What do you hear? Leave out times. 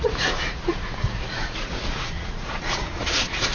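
Rustling and shuffling of a person moving about inside an inflated liferaft's canopy.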